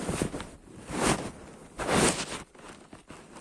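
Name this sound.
footsteps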